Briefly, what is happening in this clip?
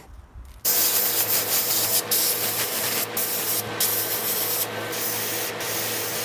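Airbrush spraying paint through a hand-held paper stencil: a loud hiss of air and paint in repeated bursts that start and stop sharply.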